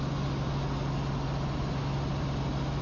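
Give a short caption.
Helicopter in cruise flight heard from inside the cabin: the engine and rotors make a steady, unchanging drone with a strong low hum.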